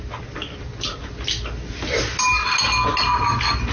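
Metal spoons clinking and scraping against bowls during a meal, with small clicks throughout. About two and a half seconds in, one clink rings on for about a second.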